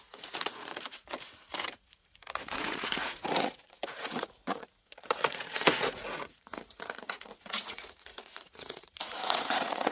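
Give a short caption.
Ice breaking and crunching: a run of irregular crunches and cracks, some short and some drawn out, with brief pauses between them.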